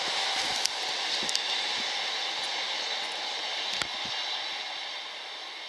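Freight train hopper wagons rolling away on the rails: a steady rush of wheel noise with occasional sharp clicks over the rail joints, slowly fading as the train recedes, then cutting off suddenly near the end.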